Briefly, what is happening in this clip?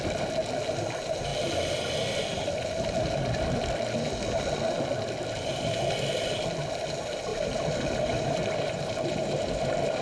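Scuba diver's regulator breathing underwater.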